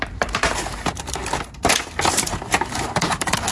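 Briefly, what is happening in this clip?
Clear plastic food packaging crackling and crinkling as it is handled and opened.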